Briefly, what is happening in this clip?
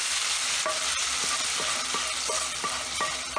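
Hot tempering oil with fried dry red chilies, garlic and panch phoron hitting a pot of wet vegetable curry.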